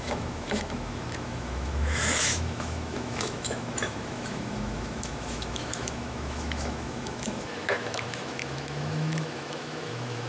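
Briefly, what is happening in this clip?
Scattered small clicks and taps of a hand driver and screws working on a Harley-Davidson handlebar switch housing, as the housing screws are put in.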